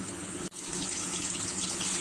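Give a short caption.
Chicken pakoras deep-frying in hot oil in a kadai, a steady sizzle with crackling.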